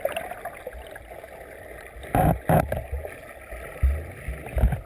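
Swimming-pool water heard underwater, rushing and churning from a swimmer's strokes. Two sharp, loud splashes come a little past halfway, and low thuds follow near the end.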